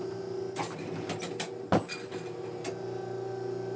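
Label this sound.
trap machine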